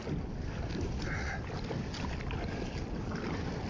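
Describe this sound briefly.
Kayak being paddled at sea.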